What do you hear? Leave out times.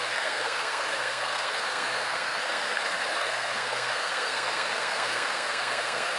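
Shallow river riffle running over a gravel bar: a steady, even rush of flowing water.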